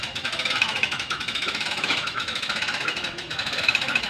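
Hand-operated hoist ratcheting with rapid, even pawl clicks as it slowly lifts a steel roof truss.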